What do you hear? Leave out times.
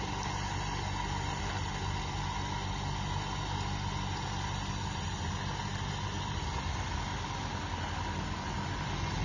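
A 1 hp electric water pump motor running steadily, giving a constant hum.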